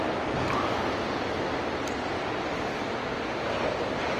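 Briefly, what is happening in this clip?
Steady wash of ocean surf breaking on a sandy beach, mixed with some wind.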